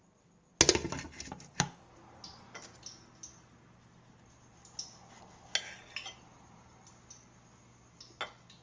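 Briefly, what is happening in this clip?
Slotted metal spatula scraping and clanking against a stainless steel skillet as chunks of beef and chorizo are stirred.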